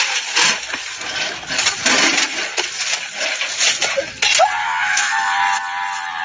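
A scuffle at a metal patio table: several sharp slaps and knocks, with metal table, tray and chairs clattering. Near the end comes a long, high-pitched yell.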